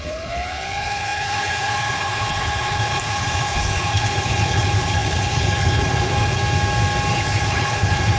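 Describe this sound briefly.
Small 40 mm server fan (Delta GFB0412EHS) switched on.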